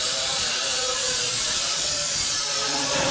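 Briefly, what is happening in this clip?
Angle grinder with a 125 mm disc cutting through a steel modular metal roof tile sheet.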